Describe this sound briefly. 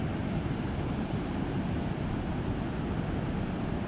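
Steady rush of sea surf washing over shallow water at the shoreline, with wind noise on the microphone.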